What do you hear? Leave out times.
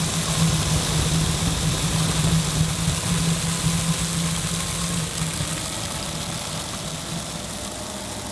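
Sebo K1 Komfort 1800-watt cylinder vacuum cleaner running while its floor nozzle is pushed over carpet: a steady motor hum under a rush of suction air.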